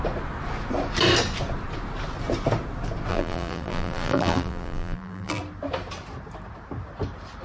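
Metal card rack of an EMS Vocoder 5000 being slid and wiggled out of its cabinet: a rough sliding noise with two sharp knocks, about a second in and about four and a half seconds in. After that it goes quieter, with a few small clicks.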